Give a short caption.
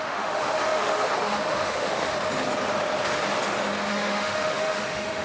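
Heavy vehicle running steadily: a broad rushing noise with a faint steady hum through it.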